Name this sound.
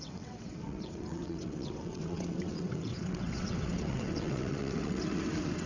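hose water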